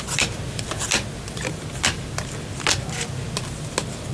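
A stack of glossy Topps Chrome baseball cards being flipped through by hand, each card slid off and tucked to the back of the stack with a short sharp click, about once a second.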